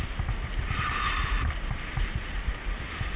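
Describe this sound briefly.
Mountain bike riding down a gravel forest trail: wind rumbling on the microphone over the tyres rolling on loose surface, with a few sharp knocks and rattles from the bike as it goes over bumps.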